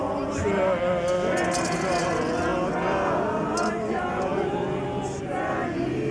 Av. des Arts, Saint-Josse-ten-Noode, Belgique - Demonstration - songs for Ukraine
Songs - hymns.
Tech Note : Ambeo Smart Headset binaural → iPhone, listen with headphones.
Brussel-Hoofdstad - Bruxelles-Capitale, Région de Bruxelles-Capitale - Brussels Hoofdstedelijk Gewest, België / Belgique / Belgien, 6 March